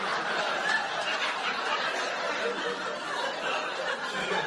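Audience laughing at a joke, the laughter slowly dying down.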